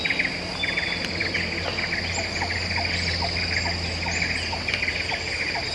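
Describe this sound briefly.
Tropical forest ambience of insects.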